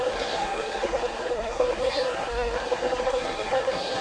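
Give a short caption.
A workshop machine running with a steady, even hum while a tap is turned by hand in a clamped casting.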